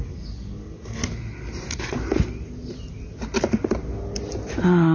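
Light clicks and taps of a cardboard battery box being handled and turned over. Near the end, a man's loud, drawn-out hum, a wordless 'hmm' with a slightly falling pitch.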